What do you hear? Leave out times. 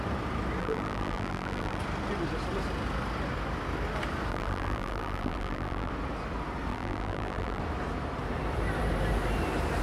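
Busy city street traffic: cars, taxis and double-decker buses running past with a steady engine rumble, and passers-by talking.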